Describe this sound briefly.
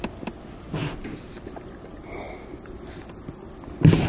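A few knocks and bumps in a boat while a freshly caught pike is handled.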